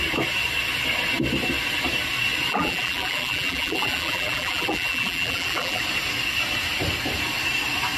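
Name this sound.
wooden blocks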